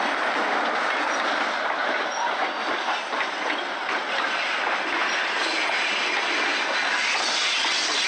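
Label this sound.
freight train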